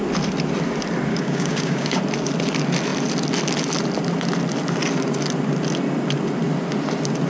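Small parts and a plastic-packaged part being handled: scattered light clicks and a crackling rustle over a steady background hum.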